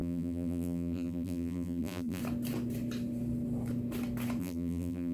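A deck of cards being shuffled by hand: a handful of short, soft strokes starting about one and a half seconds in, over a steady low hum.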